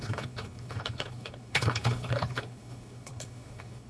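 Computer keyboard keystrokes: scattered taps, with a quicker, louder cluster about two seconds in, thinning out near the end. A faint steady low hum lies underneath.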